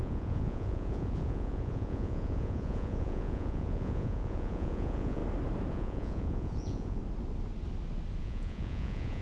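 Car driving along a paved road: a steady low rumble of road and wind noise, with wind buffeting the microphone. A faint brief high chirp comes about seven seconds in.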